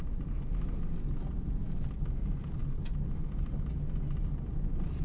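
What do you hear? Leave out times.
Van driving on a gravel road, heard from inside the cab: a steady low rumble of engine and tyres with a few scattered light ticks.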